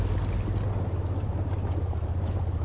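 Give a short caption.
Honda Pioneer 1000 side-by-side's parallel-twin engine running steadily under load as its tyres churn through shallow water and thin ice, with constant splashing and the crackle of ice breaking up.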